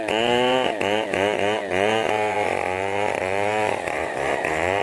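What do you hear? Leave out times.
STIHL 070 chainsaw, a big two-stroke, running while ripping a log into planks.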